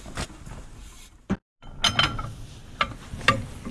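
Scattered metallic clicks and clinks from a socket tool and long bar turning a seized precombustion chamber back and forth in a cast-iron Caterpillar D2 cylinder head, the chamber being worked loose in its threads. The sound cuts out completely for a moment about one and a half seconds in.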